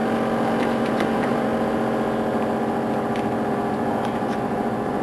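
A steady hum made of several pitched tones, with a few faint clicks and rustles from paper and electrical tape being pressed and smoothed onto a small box by hand.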